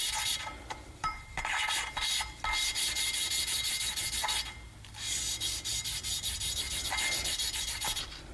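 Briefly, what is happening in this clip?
Valve lapping: an intake valve being spun back and forth by hand against its seat in a Yamaha TMAX 500 cylinder head, with valve grinding compound rasping between the valve face and the seat.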